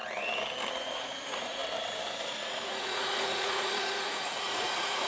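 Electric hand mixer switched on, its motor whine rising as it spins up, then running steadily as the beaters whip heavy cream in a glass bowl.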